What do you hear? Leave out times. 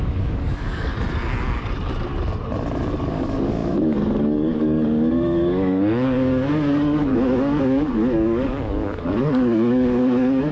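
Motocross bike engine at racing speed, heard onboard, rising in pitch and falling back again and again as the rider accelerates, changes gear and rolls off around the track.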